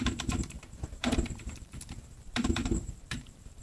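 Computer keyboard typing: a quick run of quiet keystrokes.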